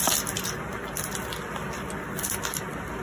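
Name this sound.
handling noise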